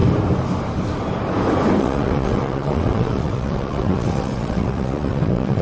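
Metro Cammell MLR electric train running at speed, heard inside the passenger car: a loud, steady rumble from the wheels and running gear on the track, jumping up in level right at the start.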